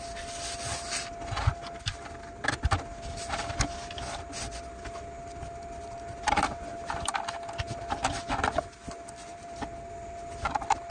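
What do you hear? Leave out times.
Plastic Lego pieces clicking and rattling as they are handled and snapped together: irregular sharp clicks, some louder than others.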